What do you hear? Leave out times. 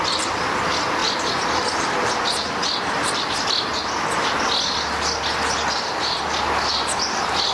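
Birds chirping in many short, quick calls over a steady, even hiss.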